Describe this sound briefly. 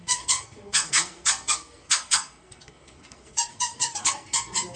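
Eating sounds of people eating with their hands: quick, wet mouth clicks and smacks from chewing and sucking on chicken.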